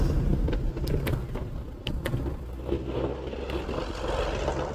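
Low, steady rumble of engines in slow, stop-and-go traffic, with trucks running close alongside the riding scooter. A few light clicks come in the first two and a half seconds.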